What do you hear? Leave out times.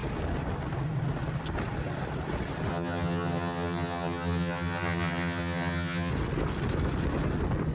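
Snowmobile engine running at speed, a low drone that swells and eases, under heavy wind buffeting the microphone.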